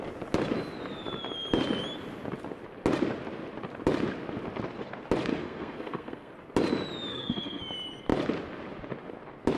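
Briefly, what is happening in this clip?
New Year's Eve fireworks.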